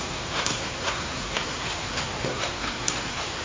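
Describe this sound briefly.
Chopsticks clicking and scraping against ceramic and glass bowls as food is picked up and moved: scattered light ticks.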